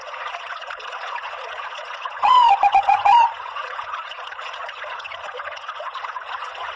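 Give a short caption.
Zebra dove (perkutut Bangkok) cooing.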